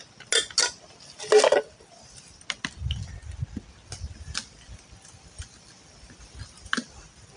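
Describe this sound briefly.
Handling noise from a rope-tied canvas blanket bundle being unwrapped: scattered clicks and knocks.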